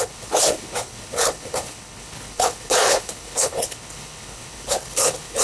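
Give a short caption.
Red felt-tip pen drawing short strokes on sketchbook paper: a series of faint, separate scratchy rasps, one per line drawn.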